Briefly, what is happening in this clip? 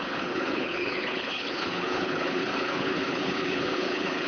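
Rental go-kart engine at racing speed, heard on board.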